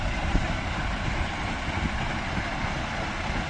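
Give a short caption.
Parked fire engines idling, a steady low rumble.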